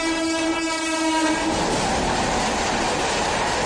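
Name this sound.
train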